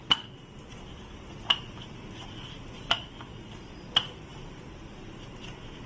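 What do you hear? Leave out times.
Stainless steel plate clinking as dough is kneaded and pressed on it by hand: sharp clinks.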